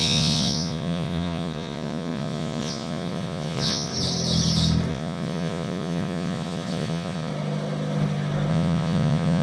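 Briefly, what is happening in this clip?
Willys Jeep engine running steadily while it drives a rear-mounted backhoe's hydraulics through a dig, its note shifting with the load.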